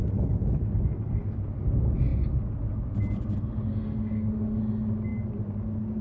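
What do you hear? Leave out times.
Low, steady rumbling drone of a horror-film room ambience.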